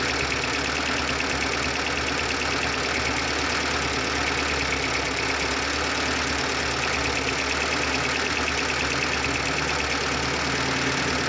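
Carburetted four-cylinder engine of a 1997 Mitsubishi Colt T120SS idling steadily, heard close up at the distributor and spark plug wires while they are checked for a dead cylinder.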